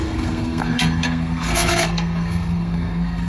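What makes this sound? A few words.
vehicle engine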